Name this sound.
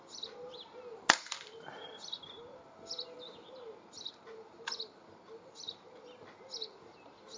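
pellet pistol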